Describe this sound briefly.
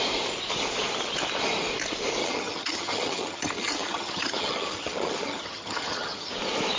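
Footsteps of a person walking.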